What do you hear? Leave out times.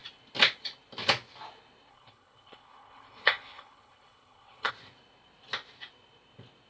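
Kitchen knife chopping broccoli on a wooden chopping board.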